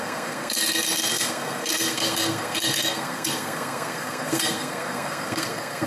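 Metal clinking and rattling as the air rifle's action is handled in a steel spring-compressor jig: several short clusters of clicks and knocks, then a few single clinks. The sound cuts out briefly near the end.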